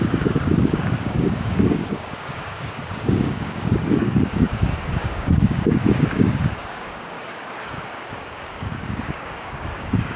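Wind buffeting the camera microphone in uneven gusts, dying down to a light hiss about six and a half seconds in.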